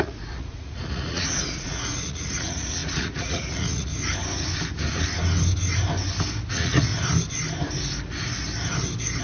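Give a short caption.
1095 carbon-steel pocketknife blade being stroked back and forth on a Shapton Glass whetstone: a scratchy rasp of repeated sharpening strokes, grinding the bevel to raise a burr.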